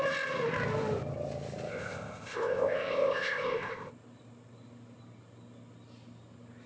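Asian elephant trumpeting twice: two long, loud calls that rise and fall in pitch, the second cutting off about three and a half seconds in. A faint steady background follows.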